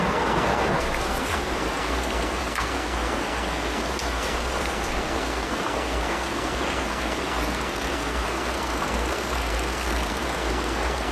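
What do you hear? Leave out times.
Small mountain creek running: a steady, even rush of flowing water.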